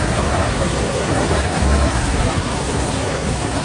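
Steady rushing hiss of falling water, even and unbroken, with a brief low rumble about two seconds in.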